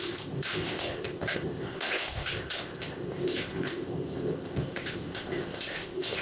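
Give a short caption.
Plastic toy train and track pieces cracking and snapping under stiletto heels: a string of irregular sharp cracks and clicks.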